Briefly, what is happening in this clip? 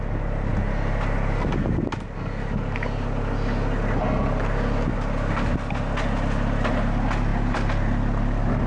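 A steady low engine hum, with scattered clicks and knocks throughout.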